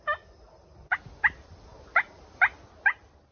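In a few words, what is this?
turkey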